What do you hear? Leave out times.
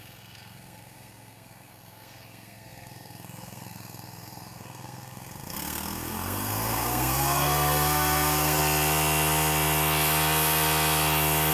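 Honda GX22 22cc four-stroke brushcutter engine idling.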